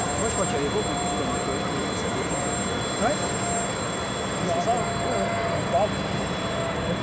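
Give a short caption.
JF-17 Thunder's Klimov RD-93 turbofan running at low power through approach and touchdown.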